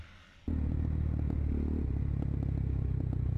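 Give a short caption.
Motorcycle engines heard through a helmet camera.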